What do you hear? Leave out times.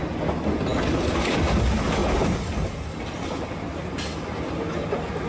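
Demolition of a concrete building: a demolition excavator's grapple tearing at the structure, making continuous grinding and scraping.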